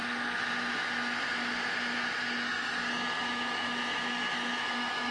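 Handheld heat gun running: a steady rushing air hiss with a high, even motor whine, as it blows hot air onto heat-shrink tubing.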